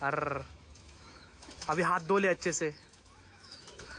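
Domestic pigeons cooing, with a short voiced call near the start and a few spoken words about two seconds in.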